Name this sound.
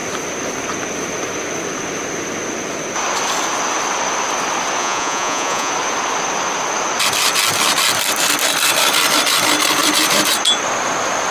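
outdoor ambience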